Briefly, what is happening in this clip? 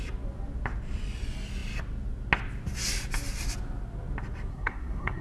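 Chalk on a blackboard: a few sharp taps and short scratchy strokes as lines are drawn.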